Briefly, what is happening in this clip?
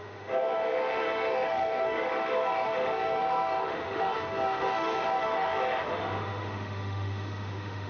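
The lead diesel locomotive's air horn of a CSX freight train sounds two long chords as it approaches.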